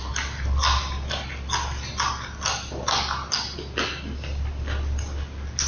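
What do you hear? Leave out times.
Close-up crunching as a raw yardlong bean (kacang panjang) is bitten and chewed.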